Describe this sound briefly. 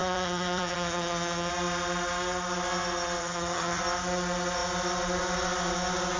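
DJI Phantom 4 quadcopter's motors and propellers running slowly.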